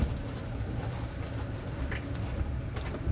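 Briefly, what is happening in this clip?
Long-distance passenger train carriage running on the rails, heard from inside the compartment: a steady low rumble with scattered sharp clicks and knocks.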